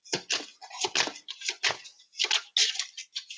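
A deck of oracle cards being shuffled in the hands: a quiet, irregular run of light card clicks, several a second.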